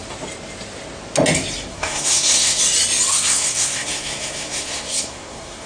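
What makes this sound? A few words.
knife sharpening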